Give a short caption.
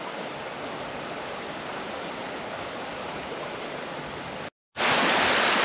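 Shallow creek water running steadily over a rocky bed.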